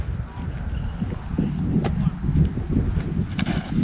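Wind rumbling on the microphone, a steady low buffeting, with a faint tap about two seconds in.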